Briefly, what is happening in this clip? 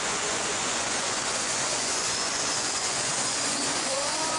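Steady rushing hiss of a small quadcopter drone's propellers, heard through its onboard camera.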